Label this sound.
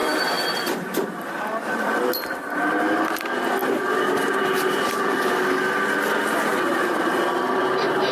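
bus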